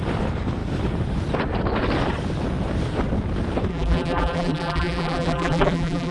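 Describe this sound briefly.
Heavy wind rushing over the microphone of a helmet camera on a horse being ridden at speed across open ground. The noise is loud and continuous.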